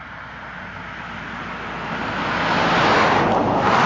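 A vehicle passing by: a rushing noise that swells steadily for about four seconds, is loudest near the end, then starts to fade.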